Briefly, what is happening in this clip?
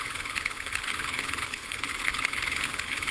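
A 125cc two-stroke TaG kart engine running at speed on a wet track, heard onboard.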